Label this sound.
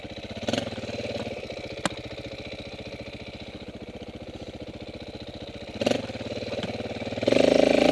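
dirt bike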